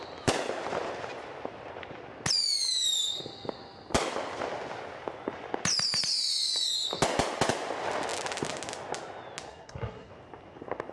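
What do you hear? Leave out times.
Fireworks going off.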